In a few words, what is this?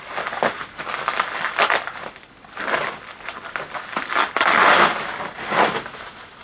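plastic wrap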